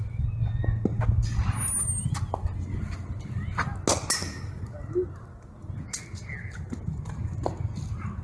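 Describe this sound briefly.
Cricket ball knocking sharply on bat and pitch during net practice. There are a few separate knocks.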